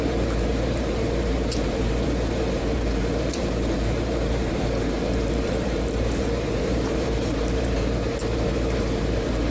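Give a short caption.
Steady low mechanical hum with a constant tone, such as a fan or appliance motor running.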